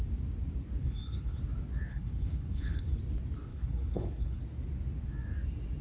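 Small birds chirping in short, faint, scattered calls over a steady low rumble, with a single sharp click about four seconds in.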